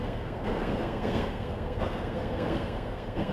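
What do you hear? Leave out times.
KiHa 40 series diesel railcar in motion: a steady rushing rumble with a low drone underneath, no distinct rail-joint clicks.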